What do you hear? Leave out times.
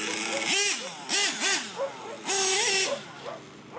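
Clockwork-modified Picco Boost .28 nitro RC engine running through a tuned pipe on its first tanks of fuel, while still being broken in. It revs up and down repeatedly, with many short high-pitched bursts of full throttle between stretches of lower, falling pitch.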